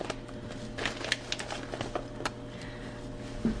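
Scattered soft clicks and crinkles of a plastic package being handled, with a wooden spoon pushing gnocchi from it into a pot of soup.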